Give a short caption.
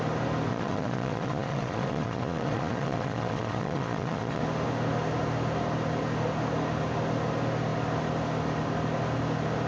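Steady low hum with faint hiss, the background noise of a recording room, with no distinct events.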